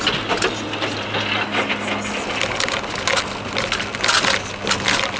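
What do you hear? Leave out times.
Car audio: a steady engine hum under a long run of sharp knocks and clatters.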